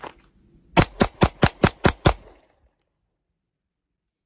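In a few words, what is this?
pistol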